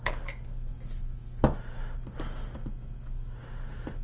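A metal survival tin with a wire bail handle being handled and turned over: about six light clicks and taps of metal knocking on metal, the sharpest about one and a half seconds in, over a low steady hum.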